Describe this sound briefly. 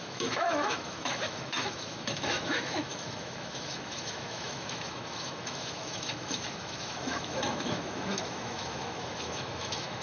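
Minced meat sizzling gently in a frying pan while a plastic spoon stirs it.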